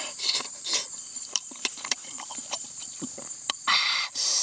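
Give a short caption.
Close-up mouth sounds of a man eating cooked eel by hand: many short wet lip smacks and chewing clicks.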